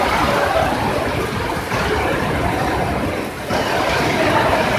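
Storm wind and wind-driven rain beating against a glass building front, a steady dense rushing noise that dips briefly about three and a half seconds in.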